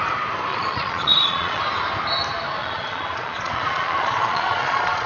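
Volleyball hall ambience: volleyballs being hit and bouncing, short high shoe squeaks on the sport-court floor, and a murmur of crowd voices echoing in a large hall, with one loud ball hit about a second in.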